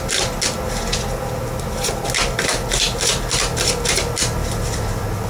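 A tarot deck being shuffled and handled: an irregular run of light, sharp card clicks and snaps, with a pause between two clusters.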